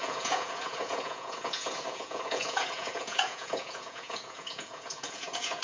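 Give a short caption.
Metal spoon scraping and clinking against a small tin of tomato paste and the rim of a stainless steel pot, over the sizzle of the paste frying in hot groundnut oil.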